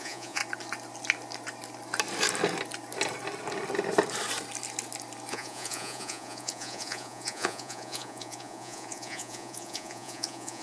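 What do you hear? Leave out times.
A cat eating wet cat food: small wet chewing and smacking clicks scattered through, over a steady low hum.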